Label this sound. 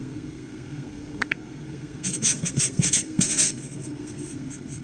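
marker pen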